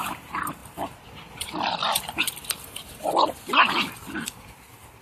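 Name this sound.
dog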